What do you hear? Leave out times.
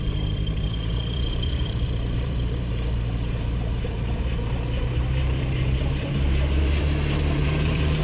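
Gyrocopter's propeller engine running as the aircraft taxis away.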